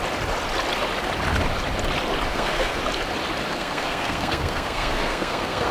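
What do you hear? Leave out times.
Sea water washing and lapping: a steady hiss of small waves on open water.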